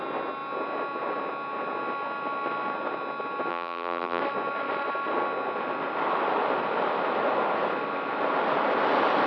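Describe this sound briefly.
Onboard sound of a model aircraft's motor and propeller in flight: a steady whine with a few high tones that shift slightly with throttle, over rushing wind noise on the microphone.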